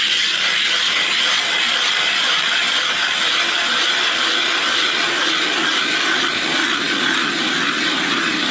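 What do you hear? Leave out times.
Hand-cranked ice auger drilling through lake ice.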